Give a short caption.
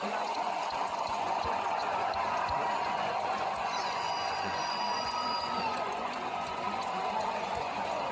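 Baseball stadium crowd cheering and chattering, a steady wash of many voices, with a few longer held shouts rising above it.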